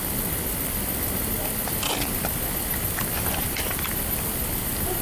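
A CD booklet being handled, with a few soft paper rustles and clicks about one and a half seconds in and again around three and a half seconds in, over a steady hiss.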